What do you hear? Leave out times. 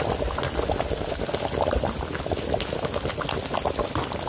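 Coconut-milk curry bubbling at a boil in a wok.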